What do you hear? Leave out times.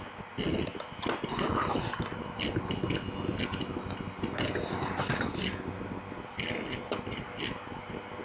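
Typing on a computer keyboard: a run of quick key clicks.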